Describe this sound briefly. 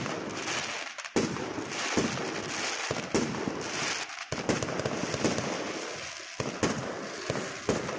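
Aerial firework shells bursting.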